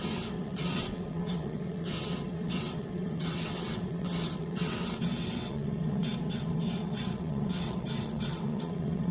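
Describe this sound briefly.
Small electric motor spinning the thin blade of a homemade mini table saw while thin PVC sheet is cut and its edge is trimmed round against the blade: a steady hum under a rough rasping scrape that comes and goes with each pass.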